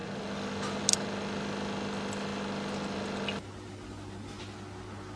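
Steady mechanical hum with two held tones, with a brief click about a second in. About three and a half seconds in it changes to a quieter, lower hum.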